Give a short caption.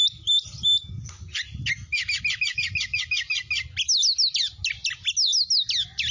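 Oriental magpie-robin (kacer) singing loudly in its cage, running through varied phrases. First come four repeated stepped notes.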